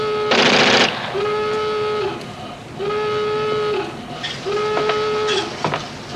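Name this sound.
radio signal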